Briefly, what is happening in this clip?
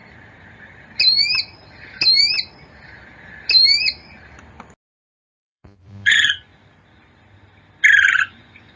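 Recorded bird calls.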